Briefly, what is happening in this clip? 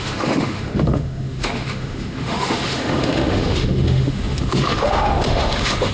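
Water and handling noises on a Hobie Outback fishing kayak.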